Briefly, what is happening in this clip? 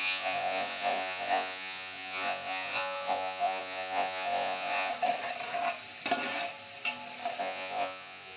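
Ginger-garlic paste sizzling in hot oil with whole spices in a large steel pot while a metal spoon stirs and scrapes the bottom.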